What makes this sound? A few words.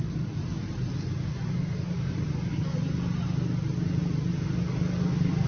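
vehicle engine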